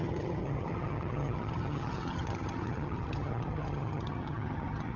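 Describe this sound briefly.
Outdoor street ambience: steady road traffic noise with a low rumble and a few faint clicks.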